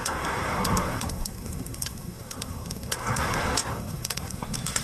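Small wood fire crackling with sharp, irregular pops inside a portable camp wood stove with its door open, the fire just being got going.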